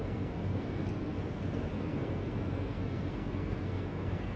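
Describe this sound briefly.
Steady road and tyre noise with a low engine hum, heard inside a car's cabin at interstate speed.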